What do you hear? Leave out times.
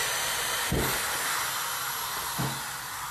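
Power drill with a 5/32-inch bit running as it reams out the plastic microphone hole in a Baofeng UV-5R radio's front case: a steady, hissing motor whine that slowly falls in pitch and fades.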